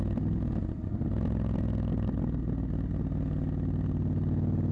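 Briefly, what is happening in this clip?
Triumph Scrambler 1200 XC's 1200 cc parallel-twin engine running while the bike rides through traffic.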